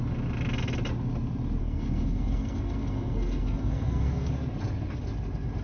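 A semi-truck's diesel engine running steadily, a low rumble heard from inside the cab, with a few light ticks and rattles.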